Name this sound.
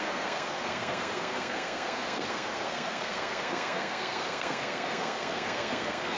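river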